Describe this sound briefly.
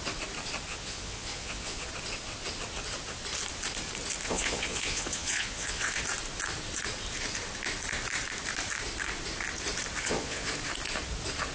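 Guinea pig biting and chewing a strip of melon rind.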